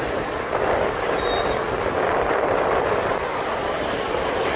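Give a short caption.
City street traffic: the hum of motorbike and car engines on the road, with wind buffeting the microphone in uneven gusts.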